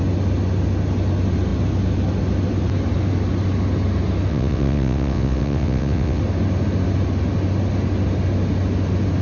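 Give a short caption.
Cabin noise of a Cessna 208 Grand Caravan in descent: its single Pratt & Whitney PT6A turboprop and propeller give a loud, steady low drone under a constant rush of engine and air noise.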